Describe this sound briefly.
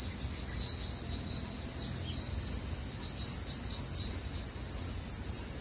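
Steady high insect drone with many scattered small bird chirps.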